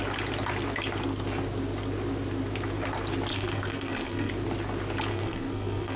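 A hand stirring water into flour in a plastic bowl to dissolve the yeast: many small irregular wet splashes and squelches over a steady low hum.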